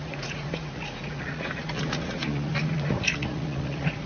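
Close-up chewing of a mouthful of steak sub sandwich: irregular wet mouth clicks and smacks, over a steady low hum.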